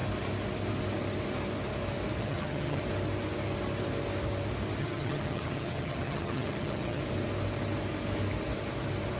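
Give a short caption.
Industrial shredder running steadily, its motor humming under a continuous grinding noise as the toothed cutting shaft chews into a large white block in the hopper.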